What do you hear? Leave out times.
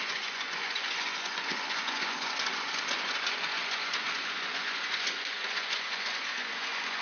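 Model train running on the layout's track out of sight: a steady rattle of wheels and motor with scattered sharp clicks.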